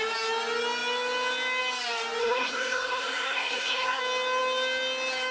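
Corded handheld electric power tool starting up with a quick rising whine, then running at a steady high pitch while it shaves down a piece of wood. The pitch dips briefly about two seconds in as the tool bites, and starts to fall near the end as the motor is switched off and winds down.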